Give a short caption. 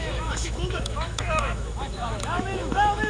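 Players shouting to each other across an open grass football pitch, several voices calling out in turn.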